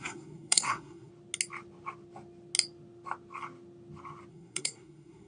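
Near-quiet room with a faint steady hum and about half a dozen soft, scattered computer clicks while menus and cells are worked.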